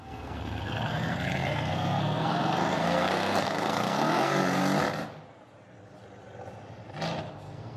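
Twin-turbo Mercedes C63 AMG Black Series V8 accelerating hard, revs climbing. The engine sound drops away suddenly about five seconds in, leaving a quieter engine note and one short sharp noise near the end.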